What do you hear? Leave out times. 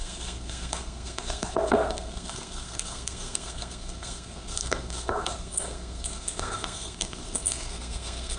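A pen drawing on a latex balloon: light scratching with scattered small clicks and taps, a few of them sharper.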